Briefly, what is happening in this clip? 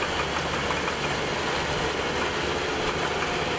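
Kubota DC-105X combine harvester running steadily: its diesel engine and harvesting machinery make a dense, continuous machine noise.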